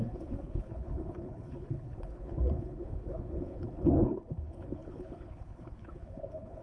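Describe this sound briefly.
Muffled underwater sound as heard by a camera in a waterproof housing.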